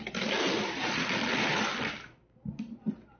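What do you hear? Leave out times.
Gift-wrapping paper being ripped off a box in about six long tearing bursts with short pauses between, as strips of adhesive tape are pulled away with it.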